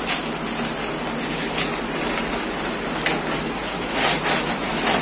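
Paper and plastic packaging rustling and crinkling as a product is pulled out of its packet, with a few sharper crinkles over a steady background hiss.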